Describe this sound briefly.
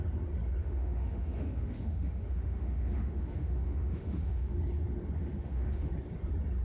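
Steady low rumble of a moving train heard from inside the passenger carriage.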